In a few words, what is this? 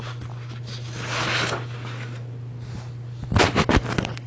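handling noise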